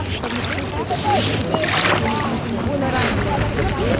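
A flock of swans and gulls calling at the water's edge: many short rising and falling calls overlapping one another, over a steady rush of wind and small waves on the shore. Two louder noisy bursts come about two and three seconds in.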